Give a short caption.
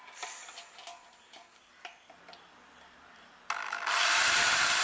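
A few light taps of metal being handled.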